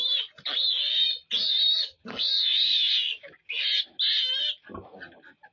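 Piglet squealing, a string of long, high-pitched screams one after another that stops about four and a half seconds in, as it is held and dosed by mouth with medicine.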